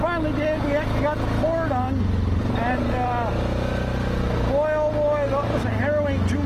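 ATV engine running at a steady cruising speed with a constant low hum, under a man talking.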